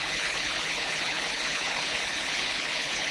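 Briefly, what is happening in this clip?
Band sawmill running with no log in the cut: a steady, unbroken whirring hiss that holds the same level throughout.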